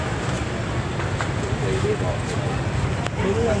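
Steady street traffic noise with a low engine hum, faint voices in the background during the second half, and a couple of light clicks.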